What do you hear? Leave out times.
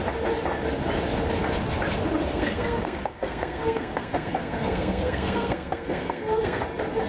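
Freight train of loaded covered hopper cars rolling past close by: a steady heavy rumble with wheels clicking over the rail joints throughout.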